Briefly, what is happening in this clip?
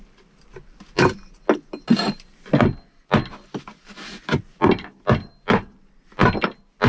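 A series of sharp knocks and clunks, as of wood being handled.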